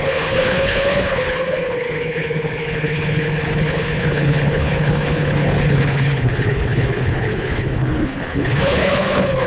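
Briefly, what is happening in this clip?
Small FPV racing quadcopter's brushless motors and propellers buzzing, the pitch rising and falling constantly with the throttle.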